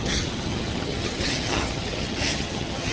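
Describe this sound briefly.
A stick scraping and poking inside a hollow at the base of a tree: a string of short, scratchy rustles over a steady hiss.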